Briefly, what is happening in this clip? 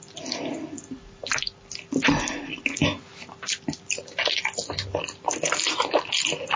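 Close-miked chewing and lip smacking of a person eating soft, gelatinous braised pig's trotters, with many short, irregular mouth clicks throughout.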